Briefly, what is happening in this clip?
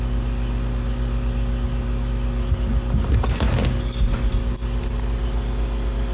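A steady low hum.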